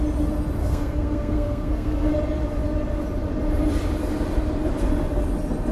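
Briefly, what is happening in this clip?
Multi-level autorack freight cars rolling slowly past, with a low steady rumble of wheels on rail and a steady squeal from the wheels, broken now and then by short high scrapes and squeaks.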